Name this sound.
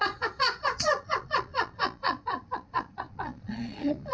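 laughter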